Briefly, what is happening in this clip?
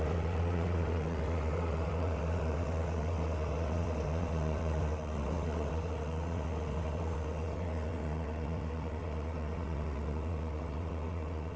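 Farm tractor engine running steadily under load as it pulls a tillage implement through a flooded, muddy rice paddy, with a deep continuous hum.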